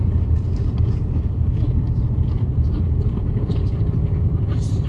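Highway bus driving along, heard from inside the passenger cabin: a steady low engine and road noise, with faint light ticks now and then.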